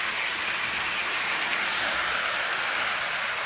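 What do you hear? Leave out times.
Lionel O-scale Christmas train running on metal three-rail track, a steady whirring rush of its motor and wheels.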